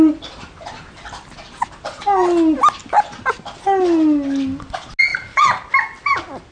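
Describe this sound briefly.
A 20-day-old golden retriever puppy howling. It gives three drawn-out calls that slide down in pitch.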